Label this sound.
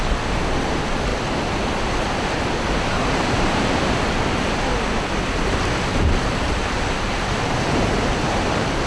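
wind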